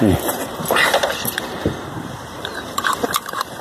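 Sheep being caught and handled in a wooden pen for drenching: scattered sharp clicks and knocks, with a quick run of clicks near the end. A short falling vocal sound comes about a quarter second in.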